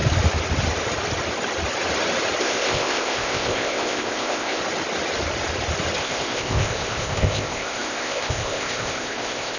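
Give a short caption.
Steady rain falling on corrugated metal roofing and a wet yard, a dense even hiss.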